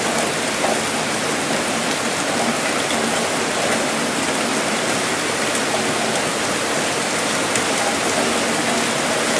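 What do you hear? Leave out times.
Heavy rain falling steadily: a dense, even hiss with the odd slightly louder drop.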